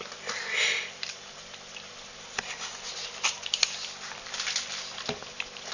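Siamese kitten licking and mouthing greasy fingers: faint wet licks and sniffs with small scattered clicks.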